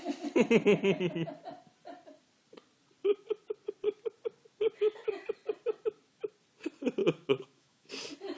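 An elderly woman laughing in several bouts of quick, evenly spaced pulses, with short pauses between the bouts.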